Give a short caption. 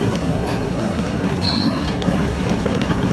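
A group of volleyball players' sneakers running and skipping on an indoor sports court: a steady, dense clatter of many footfalls.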